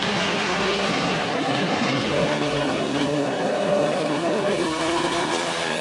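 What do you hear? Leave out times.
Several flat-track racing motorcycles at race speed, their engines rising and falling in pitch as they sweep past on the dirt oval.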